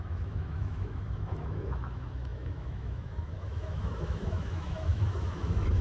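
Wind buffeting the microphone: a low, unsteady rumble.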